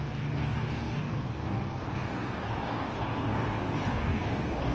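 A steady engine-like rumble with a broad hiss over it, swelling slightly toward the end.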